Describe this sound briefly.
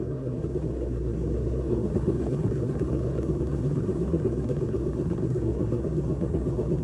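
Ford Mustang's exhaust.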